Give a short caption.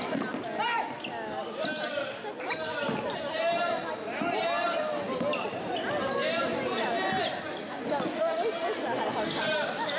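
Basketball bouncing on a hardwood gym floor during play, with indistinct shouting voices of players and spectators echoing in the gym.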